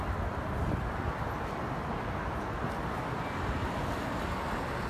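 Steady city street noise: traffic running past, a continuous low rumble with no distinct events.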